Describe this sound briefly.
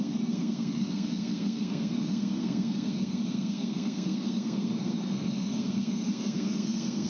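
A steady mechanical drone with a hiss above it, unchanging throughout.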